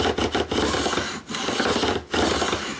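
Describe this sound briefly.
A wooden-bodied fret end file being drawn back and forth along the metal fret ends of a guitar neck, filing them flush at a 90-degree angle after a fret replacement. It makes a quick run of rasping strokes.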